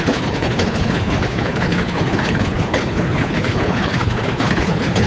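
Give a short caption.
Empty freight cars of a CSX train rolling past, their wheels clattering steadily on the rails.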